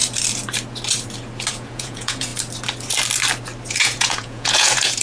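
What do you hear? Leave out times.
Plastic packaging crinkling and tearing in a dense run of irregular bursts.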